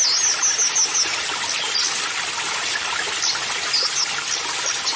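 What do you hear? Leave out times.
Steady rush of a waterfall splashing into a pool, with small birds singing over it.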